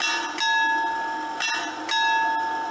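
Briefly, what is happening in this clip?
Italian level-crossing warning bell struck over and over, each stroke ringing on into the next: the crossing is closing for an approaching train.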